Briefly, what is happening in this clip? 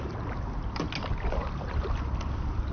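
Kayak paddling: the paddle blades dip and splash through calm water.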